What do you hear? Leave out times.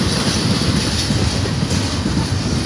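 Double-stack intermodal freight train's well cars rolling past, a loud steady rumble and clatter of steel wheels on the rails, with wind buffeting the microphone.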